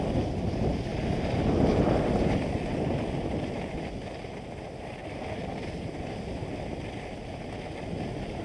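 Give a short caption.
Wind rushing over a body-worn action camera's microphone as the skier speeds down the slope, mixed with the skis sliding over the snow.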